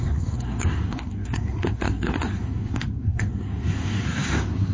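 A tabby kitten scampering on a wooden floor: scattered light ticks and taps from its paws and claws, bunched together about two seconds in, then a short rustle about four seconds in.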